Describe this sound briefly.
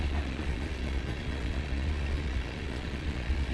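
Freight train of oil tank cars rolling past on the main line.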